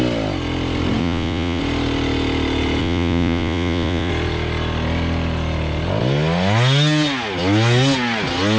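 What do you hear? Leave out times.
Enduro dirt bike engines revving hard, the pitch swinging quickly up and down with repeated throttle blips.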